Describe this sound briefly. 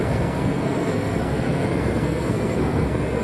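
Canal express boat under way at speed.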